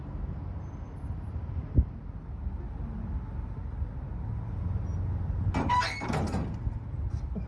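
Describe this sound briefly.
Steady low vehicle rumble.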